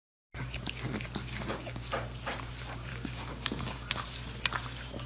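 A pug chewing and mouthing: faint, irregular wet clicks and smacks over a low steady hum, starting about half a second in.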